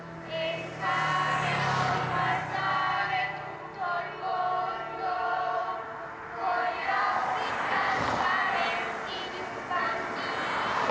The Church of Roncole stands in front of the main street of the valley. The Sunday Eucharist Celebration was amplified through an old loudspeaker on the bell-tower but none was outside. The words of the celebration and of the choirs mixed with the noise of the fast cars on the street create a surrealistic effect. The tension releaases when, at the end of the celebration, people comes out.